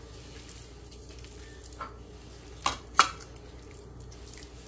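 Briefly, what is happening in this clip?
A hand squishing and mixing soft butter, egg and liquid in a well of flour on a countertop, with a few short wet slaps and taps.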